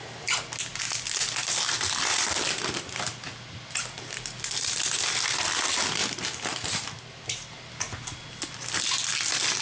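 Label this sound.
card pack wrapper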